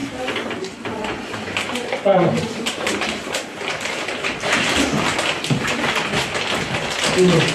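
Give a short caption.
A man's voice in a small room: a few drawn-out exclamations that fall in pitch.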